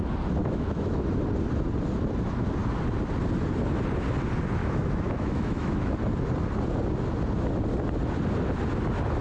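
A moving car's steady road noise, tyres and engine making an even, low rumble with no sudden events.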